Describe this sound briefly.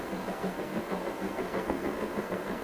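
BR Standard Class 2MT steam locomotive working a freight train, a steady exhaust beat with the train running along the track.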